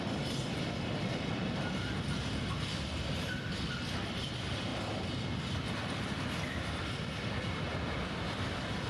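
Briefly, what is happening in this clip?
Open-top freight wagons rolling past at close range: a steady, loud rumble of steel wheels on rail, with clacking over rail joints and scattered brief squeals of wheel flanges on the curving track.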